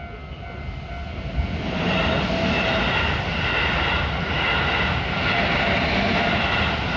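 Keihan 3000 series electric train passing over a level crossing. It comes in about a second in and stays loud to the end, over the repeating tones of the crossing's warning bell.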